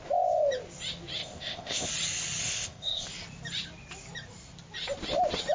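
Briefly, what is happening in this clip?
Black-winged stilts bathing in a small concrete pool, splashing and flapping their wings.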